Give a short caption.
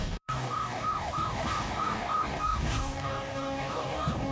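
Film soundtrack.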